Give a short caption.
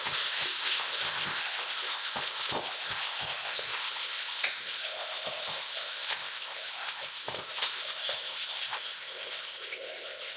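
Onions, tomatoes and green chillies sizzling in ghee and oil in a nonstick wok.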